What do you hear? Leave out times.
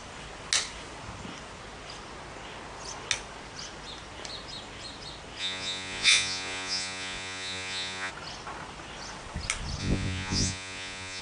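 Hoof nippers cutting through a Texas Longhorn cow's overgrown hoof horn.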